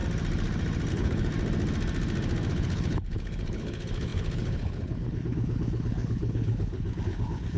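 Single-cylinder diesel engine of a two-wheel walking tractor chugging steadily as it pulls a loaded passenger trailer over a bumpy dirt track. There is a brief break about three seconds in.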